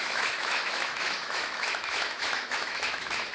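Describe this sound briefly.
A room of people applauding after a speech.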